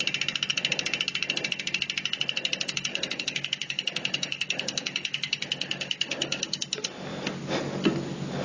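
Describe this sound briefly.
Mountain bike's rear freehub ratcheting as the rear wheel turns.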